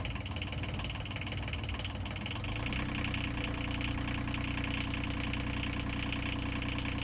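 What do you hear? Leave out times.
Small inboard marine diesel engine idling with a steady clatter.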